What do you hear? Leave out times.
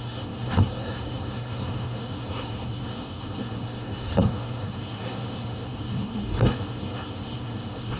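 Punch needle threaded with yarn driven through fabric stretched taut in an embroidery hoop.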